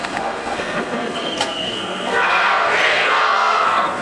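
Stadium crowd murmuring, with a high steady tone lasting about a second, then many voices shouting and cheering together, louder, for the last second and a half.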